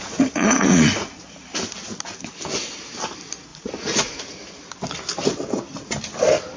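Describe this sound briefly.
Footsteps and scattered knocks and crunches over a debris-strewn floor.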